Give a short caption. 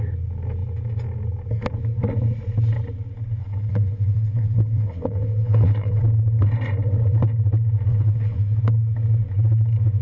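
Docked ferry's engines running with a loud, steady low rumble.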